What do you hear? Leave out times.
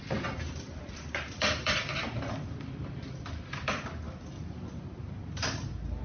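Handling noise from a thin wire antenna being laid out and held against a long ruler on a tabletop: several light clicks and knocks.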